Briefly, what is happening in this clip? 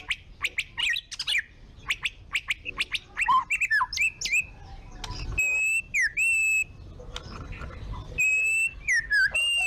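White-rumped shama singing: loud, varied phrases of whistles, chirps and fast trills with sharp pitch glides, broken by a few short pauses.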